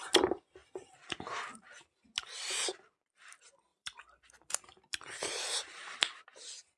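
Mouth sounds of someone eating curry with his hand: wet lip smacks, sucking and short slurps as he licks his fingers clean, between fingers wiping around a wooden bowl. It comes as a series of sharp clicks and brief hissing sucks with short pauses between them.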